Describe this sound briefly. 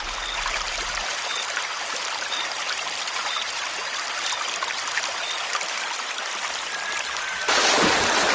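Pond water ambience: a steady trickling, stream-like flow.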